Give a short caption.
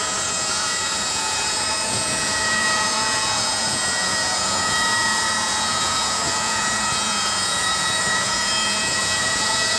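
Large concert PA system playing a loud, sustained drone of several steady high tones over a hiss, with no beat.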